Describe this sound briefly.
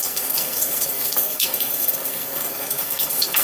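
Kitchen knife scraping the scales off a shima-aji (striped jack): a fast, irregular run of small crisp ticks and crackles as the blade lifts the scales.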